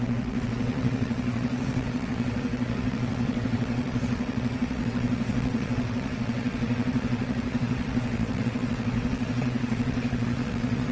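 A steady low hum, unchanging throughout, with a fine rapid flutter in it.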